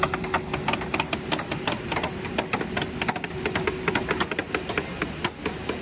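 Several hammers driving nails into wooden framing lumber, many sharp, irregular strikes a second that sometimes overlap. A small engine runs steadily underneath.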